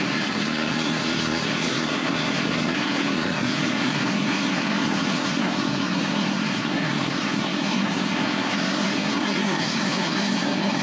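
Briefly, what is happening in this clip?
Homemade helicopter's engine running continuously with the rotor turning.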